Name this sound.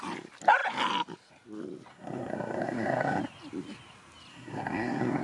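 dog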